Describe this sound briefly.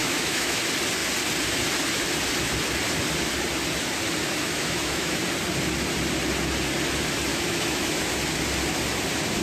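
Steady rain falling in a storm.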